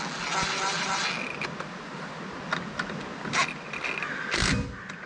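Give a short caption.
Small cordless drill-driver spinning hub nuts down onto their studs in short runs.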